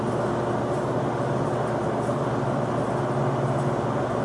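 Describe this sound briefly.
A motor running with a steady, even hum.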